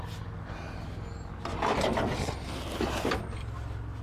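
Old truck radiator scraping and knocking against the metal radiator support as it is pulled out by hand, in two bursts about two and three seconds in.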